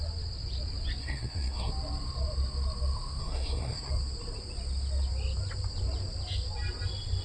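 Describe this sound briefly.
Dusk chorus of insects: a steady, unbroken high-pitched shrill of two layered tones. Beneath it is a low rumble, with scattered faint chirps and a couple of sharp clicks late on.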